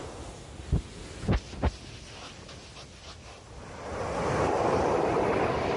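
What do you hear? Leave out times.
Ocean waves breaking on a sandy beach, the foam hissing up the sand.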